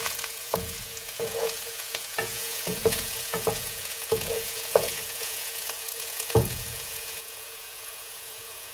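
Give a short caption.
Chopped red onion tipped into a lightly oiled nonstick frying pan and sizzling gently over low heat. A wooden spoon knocks and scrapes against the pan again and again as the onion is stirred.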